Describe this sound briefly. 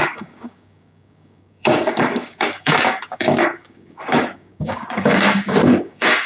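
Hand tools and screwdrivers being picked through on a tabletop, clattering and knocking against each other and the table in irregular bursts.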